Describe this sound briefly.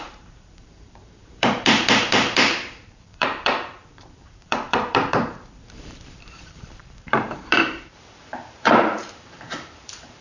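Mallet striking a chisel to chop out the waste between dovetail tails in a wooden board, in short bursts of three to six quick blows with pauses between.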